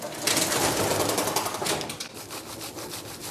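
Hands rubbing shampoo lather into a small dog's dense, wet coat: a quick run of wet, squishing scrubbing strokes.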